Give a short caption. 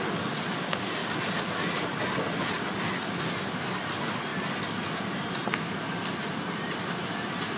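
Automatic car wash heard from inside the car: a steady rush of water spray and wash machinery on the bodywork.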